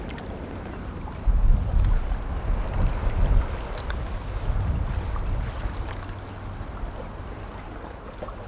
瑞芳區南雅奇岩, New Taipei City - In the rocky coast
In the rocky coast, Sound wave
Sony PCM D50
Ruifang District, 北部濱海公路